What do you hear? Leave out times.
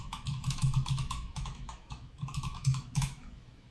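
Typing on a computer keyboard: quick runs of keystrokes.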